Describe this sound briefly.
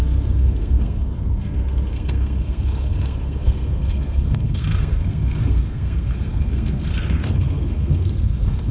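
Steady low rumble of a 2011 Maruti Suzuki Alto K10 on the move, heard from inside the cabin.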